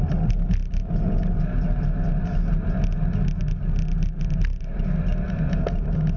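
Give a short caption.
Wind buffeting the microphone of a camera riding along on a bicycle: a loud, steady rumble, with occasional small clicks and rattles from the bike.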